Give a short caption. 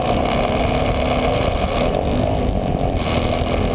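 Model airplane engine and propeller running at close range, a loud steady drone.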